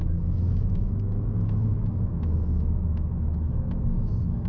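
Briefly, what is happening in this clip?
2022 Mazda3 hatchback with its 2.0-litre SKYACTIV-G petrol engine driving along a city road: a steady low rumble of engine and tyres, with frequent small sharp clicks over it.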